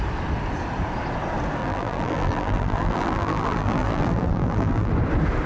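A Class 158 diesel multiple unit approaching, its engine and running noise getting a little louder, under a low rumble of wind on the microphone.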